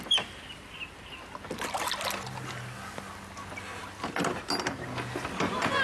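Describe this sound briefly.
Wooden oars splashing and knocking in their rowlocks as a rowing boat is pulled along.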